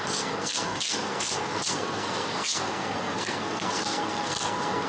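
A butcher's knife cutting through a block of raw wagyu tougarashi, with gloved hands moving the meat: about ten short, crisp swishing strokes at uneven intervals. A faint steady hum runs underneath.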